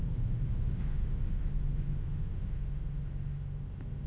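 A loud, steady low rumble with a faint hiss above it, slowly fading toward the end.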